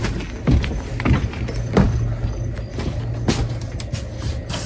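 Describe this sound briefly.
Footfalls and knocks on an RV's fold-down entry steps and door as a person climbs in: about half a dozen irregular thumps and clicks over a faint low hum.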